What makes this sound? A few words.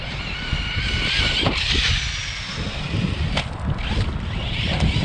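RC car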